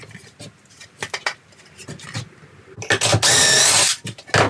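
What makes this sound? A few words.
drill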